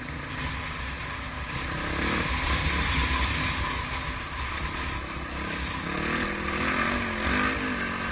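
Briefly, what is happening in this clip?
Engine of an off-road vehicle ridden along a dirt trail, running steadily with the revs rising and falling as it speeds up and eases off, several surges over the stretch. A low rushing noise from wind and the trail runs under it.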